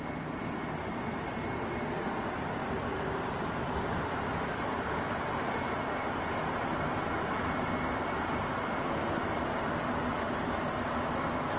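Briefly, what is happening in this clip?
Rubber-tyred Montreal metro train heard from inside the car, pulling out of the station into the tunnel.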